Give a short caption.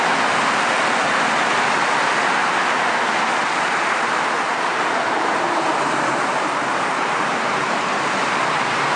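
Steady freeway traffic noise, a constant rush of passing cars and trucks.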